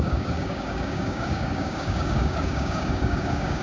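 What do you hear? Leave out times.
Maxxi Bimo rice combine harvester running steadily as it cuts rice, its engine and threshing drone growing gradually louder as it comes closer. Wind rumbles on the microphone.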